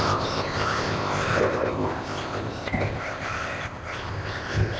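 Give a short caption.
Radio-controlled stadium trucks running around a dirt track, heard as a steady mix of motor and tyre noise from the cars spread around the circuit.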